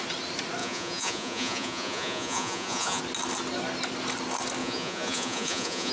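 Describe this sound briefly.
Scattered light clicks and taps, about eight in all, as the arm of a diecast model automated side-loader garbage truck and a toy trash cart are moved by hand, over a steady low hum.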